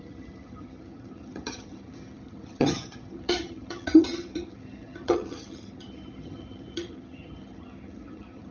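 Steel ladles clinking and knocking against metal, about six separate clanks, the loudest a heavier knock a little after two and a half seconds in.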